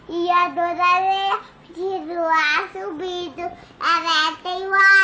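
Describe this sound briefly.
A young boy singing: a string of short, fairly level, high-pitched phrases with brief breaks between them.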